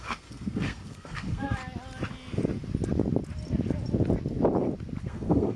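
Footsteps crunching on sand in an uneven walking rhythm, with a short wavering vocal sound about two seconds in.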